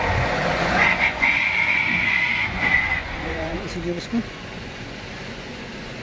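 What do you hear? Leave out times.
Truck engine running hard under load, with people's voices.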